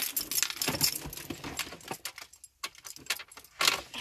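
Car keys jangling and clinking as a hand fumbles them into the ignition. The clinks come thick for the first two seconds, thin out, then come again about three seconds in.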